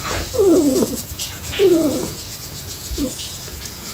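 Yorkshire terrier grumbling with pleasure while its ears are massaged: two drawn-out moans that slide down in pitch, then a short one.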